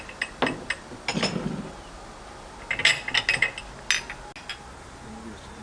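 Clinking of pear-shaped glass tea glasses, saucers and spoons being handled at the table, in several quick runs of small clinks and ticks.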